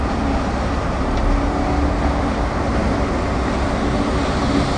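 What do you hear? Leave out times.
Diesel locomotive engines running steadily, a low drone with a steady hum, from the RailAdventure ex-HST power car of a train moving slowly away. A few faint clicks are heard over it.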